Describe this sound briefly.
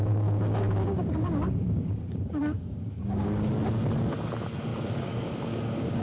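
Car engine droning steadily, heard from inside the car while driving.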